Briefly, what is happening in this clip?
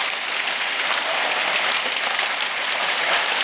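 Small hail falling on a wooden deck and a glass-top patio table: a steady, dense patter of countless tiny impacts.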